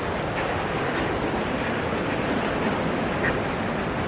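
Steady rush of sea surf washing on the beach, mixed with wind.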